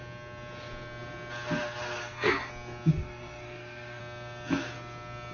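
Electric hair clippers buzzing steadily as they run over a man's head, cutting his hair. A few short louder sounds break in over the buzz.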